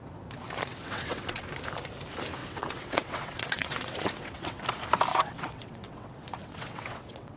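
Footsteps crunching and rustling through dry leaves and brush, with the camera being jostled, starting about half a second in and tapering off near the end.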